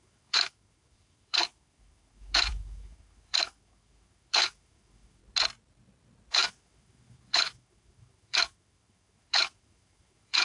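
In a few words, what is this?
clock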